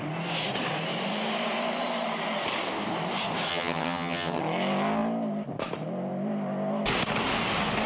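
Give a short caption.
Subaru Impreza rally car's turbocharged flat-four engine revving hard, its pitch climbing and dropping again and again through gear changes as it drives past at speed on a dirt stage.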